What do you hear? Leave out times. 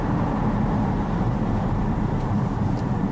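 Steady road and engine noise inside the cabin of a moving Honda CR-V.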